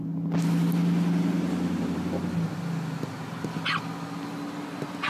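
Small dog yapping twice, short and sharp, about a second and a half apart, over a steady low hum.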